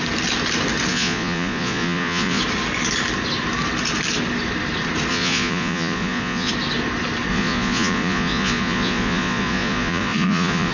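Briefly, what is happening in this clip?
Cut loquat leaves rustling and crinkling in scattered light bursts as they are handled and dropped from a plastic colander into a pot of water.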